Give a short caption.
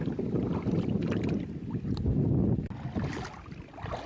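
Shallow water sloshing and splashing as someone wades and handles things in it, in irregular bursts.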